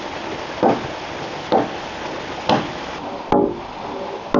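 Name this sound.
axe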